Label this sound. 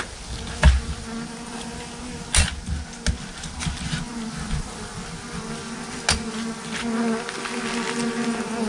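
bee swarm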